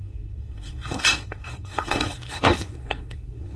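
A picture-book page being turned by hand: a few papery rustles and flaps, the two sharpest about a second and a half apart.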